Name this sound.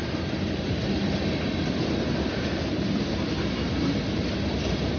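freight train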